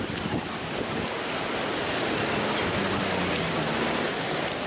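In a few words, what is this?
wind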